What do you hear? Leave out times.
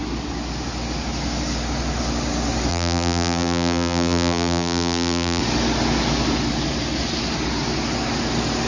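Old General Electric 4-ton central air conditioner condenser unit, dated to about 1971, running: a steady compressor hum under the rushing of its condenser fan. Low rumbles of wind on the microphone come and go.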